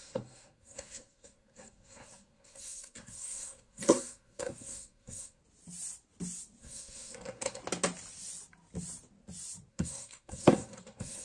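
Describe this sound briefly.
Small items being picked up and set down on a desk.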